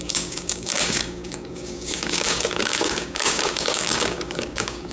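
Paper wrapper being peeled off a stick of butter: irregular crinkling and tearing of the paper.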